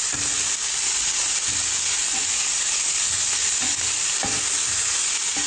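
Chopped vegetables sizzling steadily in a hot stainless-steel frying pan while a slotted spatula stirs and tosses them, scraping and tapping against the pan now and then.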